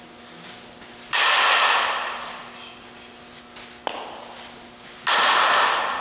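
Two sharp pings of a softball bat striking the ball, about four seconds apart, each ringing out and fading over a second or so, with a short click shortly before the second hit.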